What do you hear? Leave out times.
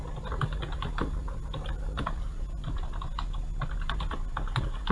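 Typing on a computer keyboard.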